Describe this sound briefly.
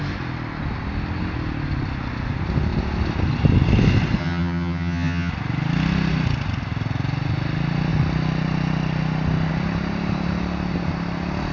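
Small dune buggy's engine running as it drives around, its pitch rising and falling with the throttle.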